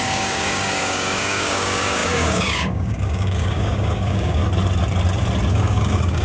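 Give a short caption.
Naturally aspirated 454-cubic-inch LS Warhawk V8 in a drag-race pickup, running loud and being revved.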